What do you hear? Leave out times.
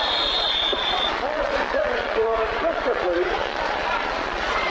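A crowd of spectators talking over one another.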